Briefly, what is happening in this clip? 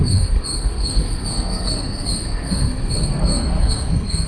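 An insect chirping in a steady, evenly repeating high-pitched pulse, over a constant low rumble of outdoor background noise.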